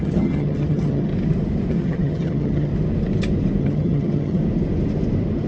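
Cabin noise of a jet airliner taxiing after landing: a steady low rumble of idling engines and wheels rolling on the taxiway, heard from inside the cabin. A faint steady whine sits above it, and there is a single light click about three and a half seconds in.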